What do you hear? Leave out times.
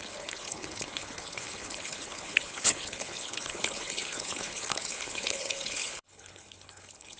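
Marinated quail pieces deep-frying in hot mustard oil in a wok, a steady sizzle full of small crackling pops.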